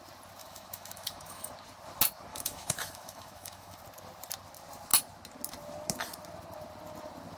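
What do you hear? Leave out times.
Screwdriver clicking and scraping against the cam seal housing of a Yamaha XS650 cylinder head while prising at the old cam seal: scattered sharp metal clicks.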